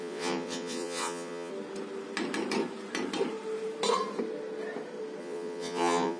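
A metal spatula scraping and stirring chunks of potato and aubergine in a steel kadhai, in short irregular strokes. About five and a half seconds in, a steel lid is set down on the pan. A steady low hum runs underneath.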